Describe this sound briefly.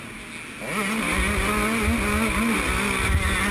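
Dirt bike engine heard from on board, its pitch swinging up and down with the throttle.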